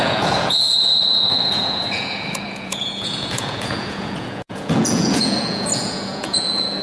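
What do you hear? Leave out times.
A handball bouncing on a wooden sports-hall floor amid short high squeaks and players' voices, all echoing around the hall.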